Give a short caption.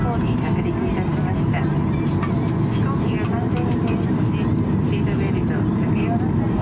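Cabin noise of a Boeing 737-800 taxiing after landing: the steady hum of its CFM56-7B turbofans at idle, with several constant tones. Faint passenger voices come through now and then.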